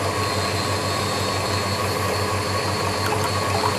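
Steady whirring hum of an electric mixer running, whipping cream.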